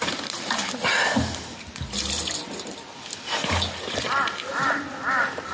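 Water splashing out of a plastic jerrycan as a man rinses his mouth with handfuls of it, then a run of about five short pitched throat sounds, roughly two a second, near the end.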